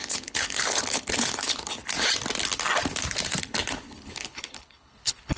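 Foil trading-card pack wrapper being torn open and crinkled by hand, a dense run of crinkling that dies away about four seconds in.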